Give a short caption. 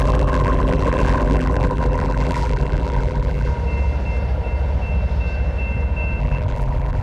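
A loaded coal train's cars roll past at a grade crossing: a dense, steady rumble with clickety-clack from the wheels.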